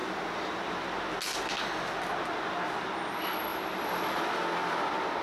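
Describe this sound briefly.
A clear plastic binder sleeve page being turned.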